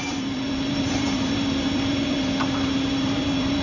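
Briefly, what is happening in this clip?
Woodmaster 1.7 m double-end cut-off saw running steadily with its blades spinning, a constant hum and whine.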